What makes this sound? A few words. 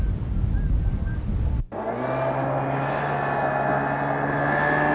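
outboard motor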